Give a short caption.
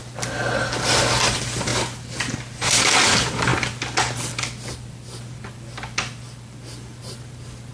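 Pencil sketching on paper: light scratching and rubbing strokes.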